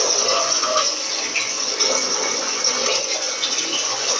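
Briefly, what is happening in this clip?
Electrolux LTD15 top-loading washing machine spinning a heavy, packed load in its spin cycle: a steady rush of water being flung out of the basket and drained, with scattered small clicks and knocks.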